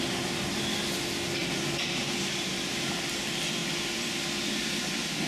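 Steady hum of the hotel room's air conditioning, with one short knock about two seconds in.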